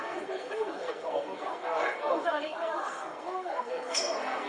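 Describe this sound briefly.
Background chatter of several people talking over one another.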